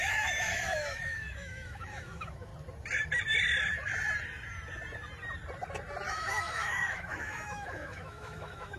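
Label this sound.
rooster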